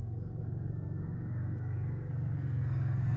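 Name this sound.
rumble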